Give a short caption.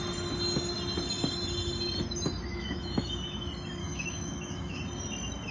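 Metrolink bilevel passenger coaches rolling past at close range.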